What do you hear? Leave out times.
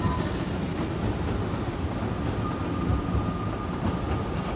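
Narrow-gauge Garratt steam locomotive and its train approaching and passing.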